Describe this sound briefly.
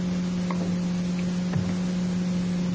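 Steady low electrical hum, like mains hum on the recording.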